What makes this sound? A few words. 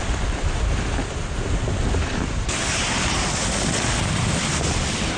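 wind noise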